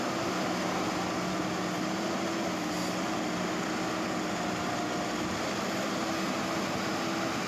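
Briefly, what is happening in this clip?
JCB 3DX backhoe loader's diesel engine running steadily, with a steady hum.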